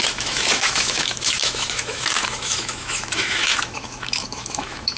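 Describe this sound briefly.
Thin disposable plastic gloves crinkling and rustling in irregular bursts as they are handled and pulled onto the hands.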